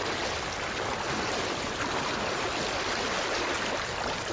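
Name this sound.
stream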